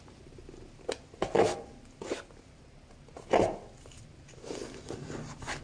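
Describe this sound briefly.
Old sole stitching on a worn leather shoe being picked and torn out with a hand tool.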